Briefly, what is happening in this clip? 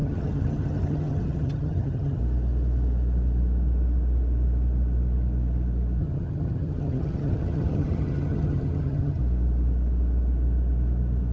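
Propeller airplane in flight, heard from inside the passenger cabin next to the propeller.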